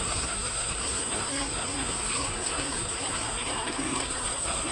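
Steady wind and tyre noise from a bicycle rolling along a concrete path, with a faint steady low hum and a thin, steady high-pitched tone over it.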